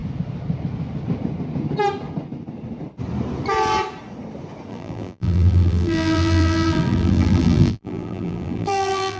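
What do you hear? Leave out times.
Indonesian train horns sounding one after another from different trains, cut together: short toots and several longer held blasts, some of them chords of several notes. Between the blasts there is the noise of trains running on the rails.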